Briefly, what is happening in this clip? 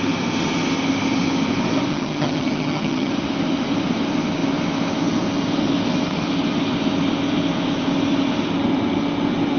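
Sany excavator's diesel engine running steadily, with a strong even hum.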